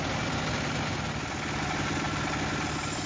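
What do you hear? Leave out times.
Vertical band sawmill running steadily with a constant machine drone, its blade sawing through a log.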